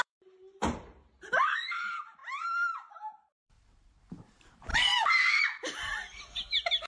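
Startled screaming and laughter from people being pranked, in high shrieks that bend up and down in pitch, with a quick run of laughs at the start and a sharp knock about half a second in.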